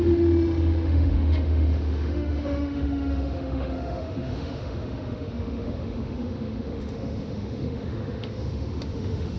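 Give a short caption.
Seibu 2000 series electric train running on the rails, with a few sharp clicks. Its motor and gear whine slowly falls in pitch as the train slows.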